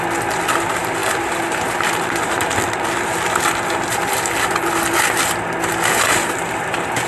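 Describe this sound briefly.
Plastic courier pouch being handled and opened: crinkling and rustling.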